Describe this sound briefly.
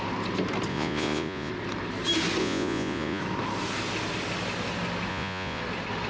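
Steady mechanical hum at a truck fuel pump.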